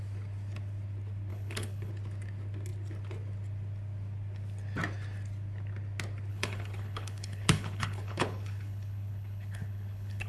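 Scattered small clicks and taps of plastic and wire as the cores of a Cat5e cable are pushed into the slots of a plastic network socket module, the sharpest click about seven and a half seconds in. A steady low hum lies underneath.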